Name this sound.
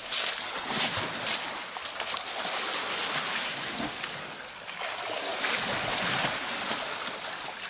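surf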